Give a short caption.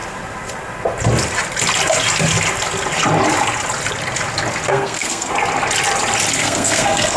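Liquid pouring and dripping from a bowl onto a whole chicken in a metal roasting pan, with scattered sharp knocks and clatters of handling.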